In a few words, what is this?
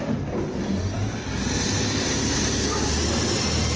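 dog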